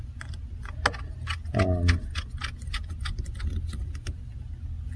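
Light, quick, irregular clicks of a small screwdriver turning and seating the big display-hinge screws of a MacBook Pro, about four or five clicks a second. A short hum of voice comes about two seconds in.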